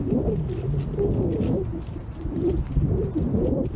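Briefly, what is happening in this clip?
A flock of feral pigeons cooing, many low, wavering coos overlapping continuously, over a low rumble.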